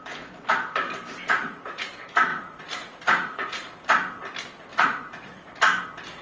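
Sharp strikes, each with a short ringing tail, repeating evenly about once every 0.9 seconds.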